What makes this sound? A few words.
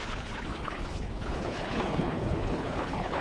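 sea waves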